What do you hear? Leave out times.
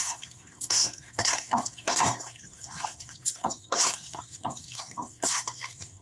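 A hand squeezing and mixing raw chicken pieces through a wet yogurt-and-spice marinade in a steel bowl.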